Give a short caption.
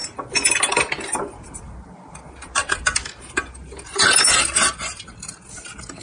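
Pressed-steel toy truck body and its metal windshield frame being handled and worked loose: scattered light metal clicks, taps and scrapes.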